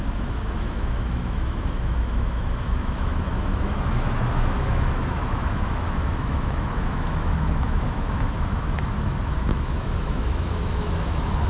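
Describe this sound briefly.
Street traffic.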